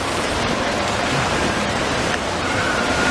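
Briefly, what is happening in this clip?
Water rushing and splashing through a cruise-ship water slide's run-out troughs, a steady hiss, with wind on the microphone.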